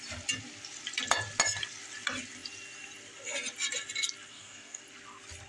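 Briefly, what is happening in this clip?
French fries frying in hot oil in a stainless steel pot, a steady sizzle.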